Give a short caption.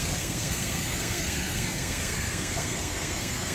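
Steady outdoor background noise: an even low rumble with hiss and no separate events, the kind left by wind and road traffic.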